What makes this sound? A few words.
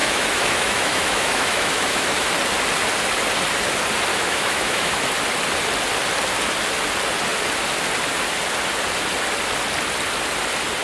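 cascade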